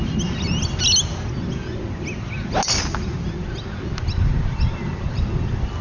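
Golf club striking a ball: one sharp crack a little past halfway through, the loudest sound, over a low rumble of wind on the microphone. Birds chirp briefly early on.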